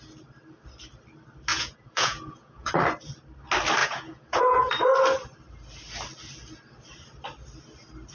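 A dog barking a few times, the two loudest barks coming close together about four and a half seconds in, with sharp clattering sounds just before.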